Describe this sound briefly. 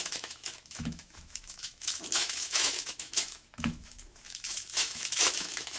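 Foil trading-card pack wrappers crinkling and tearing as packs are ripped open by hand.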